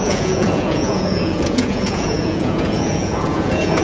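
Steady background noise of an indoor public space, with a faint high whine.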